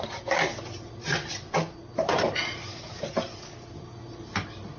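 About six scattered clicks and knocks of a kitchen knife and sharpener being handled, short and irregularly spaced.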